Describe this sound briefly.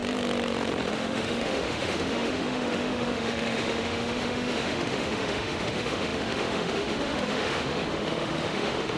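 Dirt bike engine running under way, its pitch rising and falling again and again as the throttle opens and closes and the gears change, over a steady rush of wind noise.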